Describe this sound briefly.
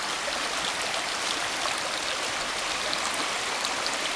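A small woodland brook running over rocks: a steady rushing and trickling that grows gradually louder.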